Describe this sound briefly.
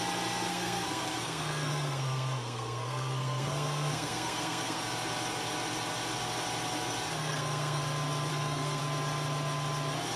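Cuisinart stand mixer's motor running, working flour into beaten eggs for noodle dough.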